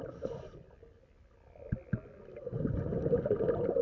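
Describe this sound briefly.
Scuba diver breathing through a regulator underwater.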